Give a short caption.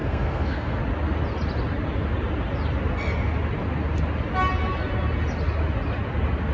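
Steady low rumble of the departing freight train's diesel locomotives in the distance.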